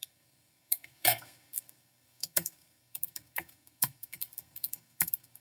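Typing on a computer keyboard: a run of short, irregular keystroke clicks starting about half a second in.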